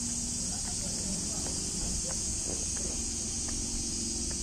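Steady high-pitched insect drone over a low background rumble, with faint scattered short ticks and sounds.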